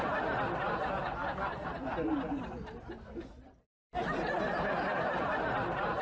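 Laugh track: a crowd of people laughing together. It cuts out abruptly for a moment about three and a half seconds in, then starts again.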